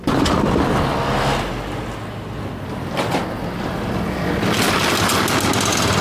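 Small motorcycle engine running with a rapid ticking beat as the motorcycle rides over the level crossing, loudest for about a second around four and a half seconds in as it passes close.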